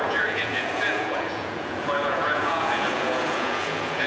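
IMCA sport modified race car engines running at low speed around a dirt track, with a voice talking over them.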